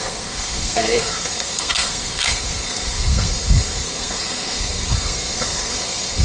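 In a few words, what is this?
rifle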